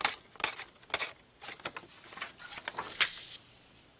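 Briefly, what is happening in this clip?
A sheet of paper being folded, pleated and creased by hand: rapid, crisp crinkling and rustling of the paper, with two short lulls.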